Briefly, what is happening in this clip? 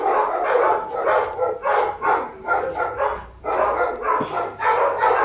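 A dog barking over and over, many short barks in quick succession.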